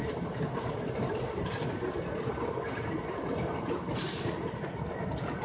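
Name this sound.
steam locomotive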